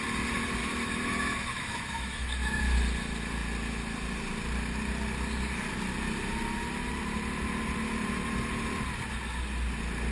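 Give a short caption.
Go-kart engine heard onboard at racing speed.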